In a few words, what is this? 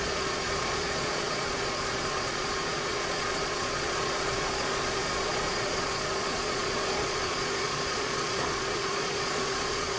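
lathe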